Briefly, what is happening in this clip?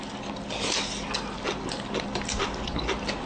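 People eating with their hands: irregular chewing and mouth smacks, with small clicks of fingers and food against plates.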